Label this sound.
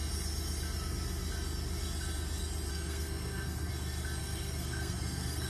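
diesel locomotive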